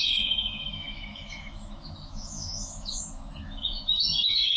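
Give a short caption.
Several songbirds singing in turn in a forest chorus, one varied phrase after another with short pauses between.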